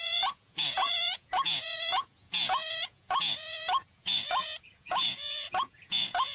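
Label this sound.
waterhen call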